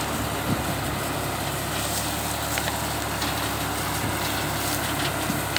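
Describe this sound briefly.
Tractor diesel engine running steadily under load while pulling a Redlands SBR 330 round baler through straw, the baler's pickup and bale chamber clattering with small clicks throughout. A single loud clank stands out late on.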